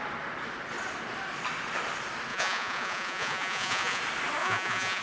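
Ice hockey skate blades scraping and carving across rink ice, a steady hiss that swells as players come in toward the net, with a sharp knock about two and a half seconds in.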